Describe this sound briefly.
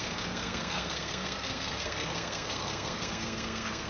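2005 Porsche 911 Carrera 4S's 3.6-litre flat-six engine running at a steady idle, heard close at the open engine bay.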